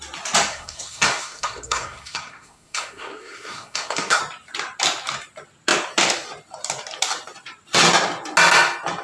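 Metal springform cake pan being unclipped and the cake lifted out on its parchment: a run of small clicks and metal knocks with parchment paper crinkling, loudest about seven and a half seconds in and again near the end.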